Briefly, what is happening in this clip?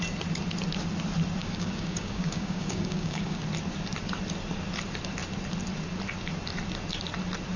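A cat licking and chewing food off a ceramic plate: irregular small wet clicks and smacks, with its tongue and teeth now and then touching the plate. A steady low hum runs underneath.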